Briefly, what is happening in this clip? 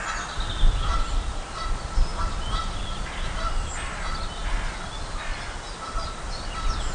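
Background birdsong of small songbirds chirping and singing.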